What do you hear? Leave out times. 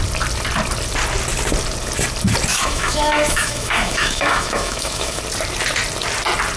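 Cooking at a stovetop: a faint steady sizzle of food frying, with scattered short clinks and scrapes of utensils against pots and pans.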